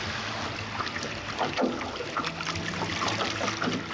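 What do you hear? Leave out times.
Rushing water of a small rapid around a canoe, easing off as the canoe glides out onto flat water, with paddle strokes splashing and knocking.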